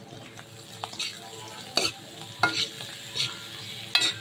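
Spatula scraping and knocking against an iron kadhai as spiced potatoes are stirred and mashed in hot oil, about five strokes, over a light sizzle.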